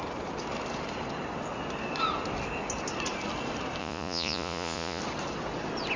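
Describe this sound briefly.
A flock of house sparrows at a seed feeder giving scattered short chirps and sharp calls over a steady background noise.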